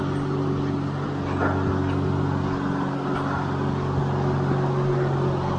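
A steady low motor hum over a constant rushing background, unchanging throughout, with a few faint ticks.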